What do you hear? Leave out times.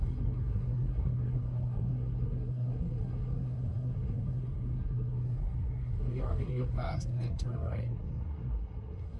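Road noise inside a moving car: a steady low drone of engine and tyres on a snow-covered road.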